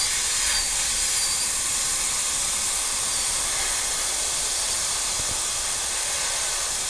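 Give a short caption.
High-speed dental handpiece cutting with its water spray, together with the suction: a steady hiss with a faint, wavering high whine as the burr reduces the tooth's occlusal surface.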